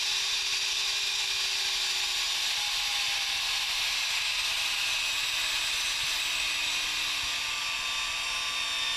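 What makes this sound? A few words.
table saw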